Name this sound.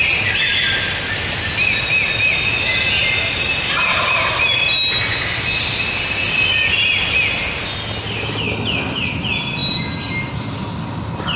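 wild turkey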